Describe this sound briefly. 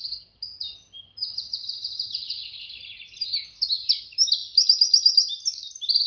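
Outdoor chorus of high-pitched chirping and rapid trilling calls, coming in uneven spells and breaking off abruptly a few times.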